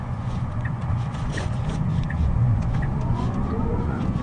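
Inside a Tesla Cybertruck's cabin: the turn signal ticks about every 0.7 seconds over a low road rumble, stopping about halfway through. Near the end the electric drive motor's whine rises in pitch as the truck speeds up.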